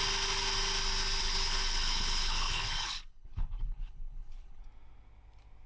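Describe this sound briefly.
Electric drill spinning a Dremel cutting disc, cutting into the plastic of a car key fob around the metal key blade.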